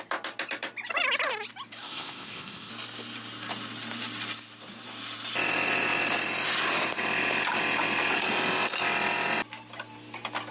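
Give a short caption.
Electric drill boring into a car's sheet-metal body panel, running in rapid chattering bursts with short pauses.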